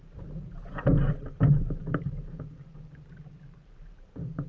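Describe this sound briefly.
Small waves lapping and slapping against the metal hull of a small fishing boat.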